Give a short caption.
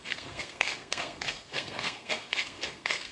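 Tall wooden pepper mill being twisted by hand.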